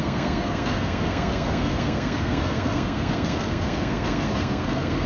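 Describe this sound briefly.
An R160 subway car running at speed on elevated track, heard from inside the car: a steady rumble of wheels and running gear.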